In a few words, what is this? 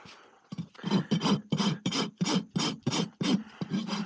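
hoof rasp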